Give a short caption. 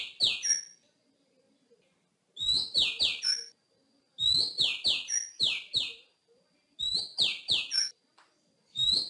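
Female oriental magpie-robin calling: bursts of short notes that slide downward in pitch, mixed with sharp clicks, repeated with brief pauses between. This is a lure call that bird keepers play to provoke male magpie-robins into singing.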